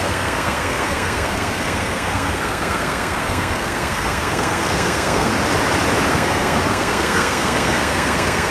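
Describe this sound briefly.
Small surf waves washing in over a flat sandy beach: a steady rushing hiss that swells gently now and then.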